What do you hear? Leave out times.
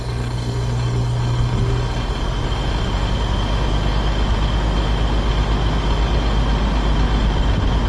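Outdoor central air-conditioner condensers running with a steady low hum.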